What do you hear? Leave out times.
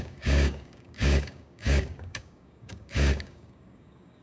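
Industrial single-needle sewing machine stitching in short bursts: five quick runs of a few stitches each, a pause.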